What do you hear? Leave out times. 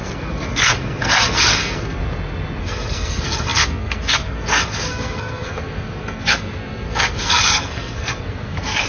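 A hand tool scraping and rubbing over a rough cement-plastered wall in repeated strokes, some sharper and louder than others, over a steady low background rumble.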